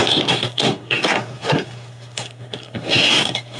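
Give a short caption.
Foundation paper and fabric being folded back and creased with rustling, scraping strokes.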